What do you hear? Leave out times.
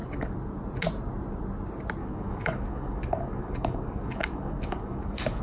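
Scissors snipping a hard dog treat into small pieces: sharp separate snips at uneven intervals.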